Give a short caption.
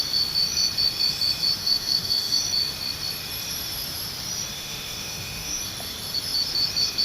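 Crickets chirping.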